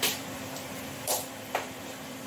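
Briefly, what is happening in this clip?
A steady machine hum with scattered sharp clicks and taps.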